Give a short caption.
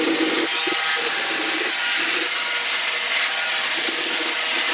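Flexible-shaft Dremel rotary tool spinning a carving burr against wood.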